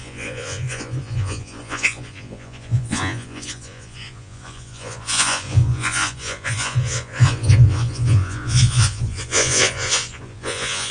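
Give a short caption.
Close-miked eating sounds: biting and chewing crispy fried chicken.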